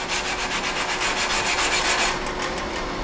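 A guitar fretboard being sanded level with a fretboard leveling tool, in quick, even back-and-forth strokes, about five or six a second, that stop about two and a half seconds in. A faint steady hum sits underneath.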